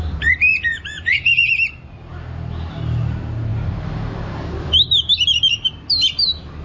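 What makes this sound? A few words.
thrush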